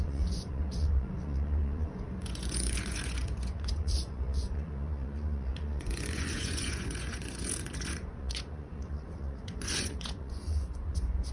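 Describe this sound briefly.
Glue stick rubbed across the back of a paper ticket in several separate passes, with paper rustling and light taps as the pieces are handled and laid down.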